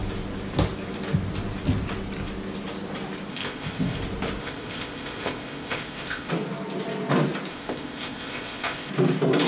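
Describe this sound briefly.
Scattered knocks and clunks of kitchen handling over a faint steady hum.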